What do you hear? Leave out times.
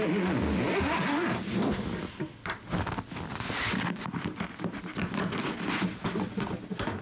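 Hands working on a car seat and its leather cover: a run of clicks, knocks and rustles.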